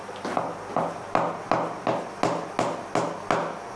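A cleaver chopping through folded dough onto a wooden cutting board as hand-rolled noodles are cut. There are about ten even chops, roughly three a second, starting about half a second in.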